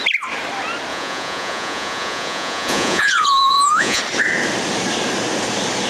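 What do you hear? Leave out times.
Congo African grey parrots giving a few short whistles that slide in pitch over a steady rushing background noise.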